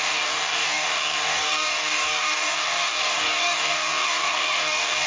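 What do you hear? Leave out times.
A machine running steadily at constant speed: an even, unchanging hum with a whiny edge.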